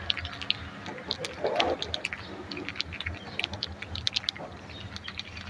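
Rose-ringed parakeets pecking at and cracking grain on a concrete floor: many small, irregular clicks and taps, with a brief duller sound near two seconds in.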